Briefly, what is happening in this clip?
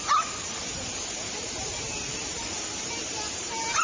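A dog barking in short, sharp yaps.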